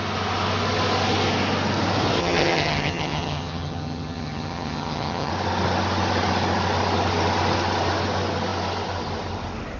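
John Deere 6910's six-cylinder diesel engine working under plough load, heard from inside the cab: a steady drone that swells and eases in loudness, changing tone slightly near the end.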